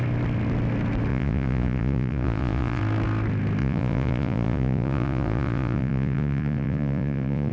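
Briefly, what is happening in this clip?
A 150 cc go-kart engine heard from on board, running hard around the track.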